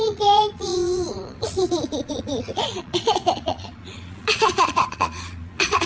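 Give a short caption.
Baby laughing.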